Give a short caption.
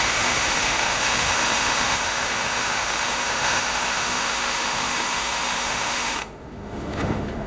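Drill rig running steadily, with a metallic ringing and a high thin whine.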